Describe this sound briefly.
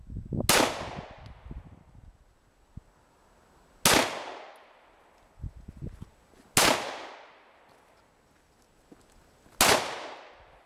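Walther PPQ 9 mm pistol fired without a suppressor.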